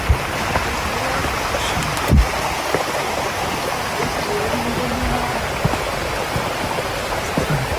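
A rocky forest stream flowing steadily over rock, with one short low thump about two and a half seconds in.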